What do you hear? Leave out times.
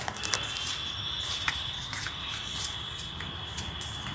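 An insect's steady high-pitched trill from the garden vegetation, with a few sharp clicks.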